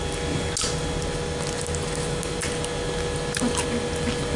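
Small mouth clicks and smacks of people eating ice lollies, four short sharp ones spread through, over a faint steady hum in a small room.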